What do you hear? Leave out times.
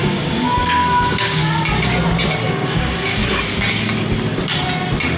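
Metal teppanyaki spatulas clacking and scraping against a steel griddle, about ten sharp clacks at irregular intervals, over the steady sizzle of food frying on the hot plate.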